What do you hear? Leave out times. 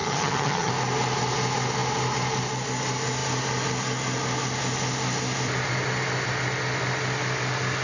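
Prototype wood-fired boiler blowing off steam: a steady hiss with a low hum underneath.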